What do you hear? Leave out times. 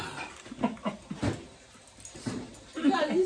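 Voices in conversation: short, indistinct utterances and murmurs.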